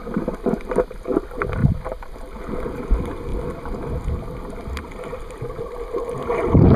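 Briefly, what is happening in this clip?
Water moving around an underwater camera: an uneven, muffled sloshing and rumbling.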